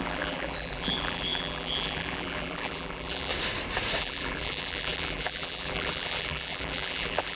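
Timber beam being sanded, a rasping hiss in repeated back-and-forth strokes that starts about three seconds in.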